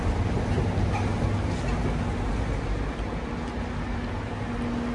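Metro station escalator machinery running with a steady low hum, easing off slightly toward the end.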